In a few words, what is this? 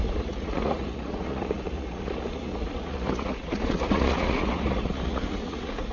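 mountain bike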